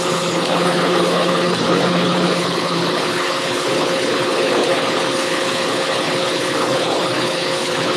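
Canister vacuum cleaner running steadily as its floor head is pushed over a padded fabric pet mat.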